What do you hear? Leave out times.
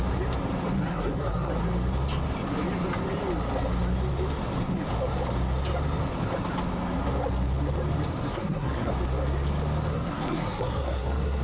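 A vehicle driving slowly over a rough, potholed dirt road, heard from inside the cab.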